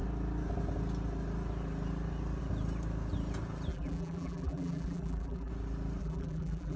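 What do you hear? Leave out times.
Cub Cadet riding mower engine running loudly at full throttle after a choked start, sounding like it is about to die.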